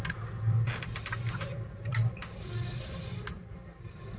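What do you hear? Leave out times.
Scattered light clicks and taps of fingers and nails handling a smartphone held together with rubber bands, over a faint low hum.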